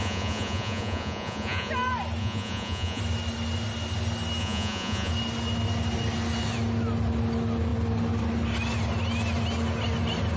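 Small motorboat engine running steadily with a low hum. Brief high chirping calls come about one and a half seconds in and again near the end, with a steady high whistle-like tone between them.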